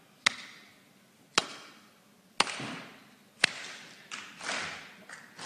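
Four sharp clicks at an even pace of about one a second, each with a short echo, marking off a count of seconds.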